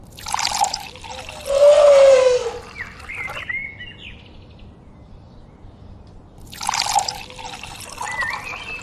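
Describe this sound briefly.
Muddy water splashing and sloshing in bursts as a baby elephant rolls and plays in a mud wallow, with small bird chirps between the splashes.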